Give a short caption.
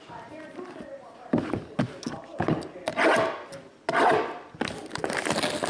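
Hands opening and handling a cardboard trading-card box and its foam-lined insert: an irregular run of knocks, scrapes and rustles.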